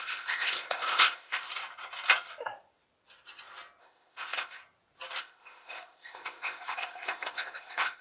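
Homemade metal hobo stove with bolted-on metal-plate legs being handled: a run of metal clinks, rattles and scrapes, then a few separate knocks and more scraping.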